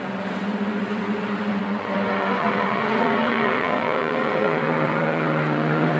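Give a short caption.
Small go-kart engines running on the track out of view, more than one at a time, their pitch rising and falling as they accelerate and lift.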